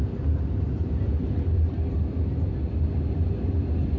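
Airbus A320neo jet cabin noise heard from a window seat over the wing: the engines and airflow make a steady, loud low rumble with a faint hum above it.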